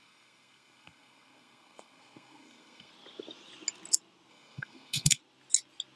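Scattered clicks of a computer mouse and keyboard over quiet room tone, a single click about half a second in and a quick run of clicks from about three to five and a half seconds in.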